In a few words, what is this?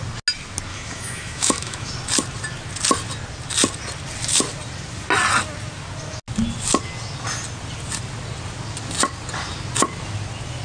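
knife chopping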